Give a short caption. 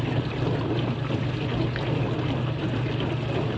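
Kenmore dishwasher running its wash on a cleaning cycle: a steady low hum from the pump motor under water splashing inside the tub.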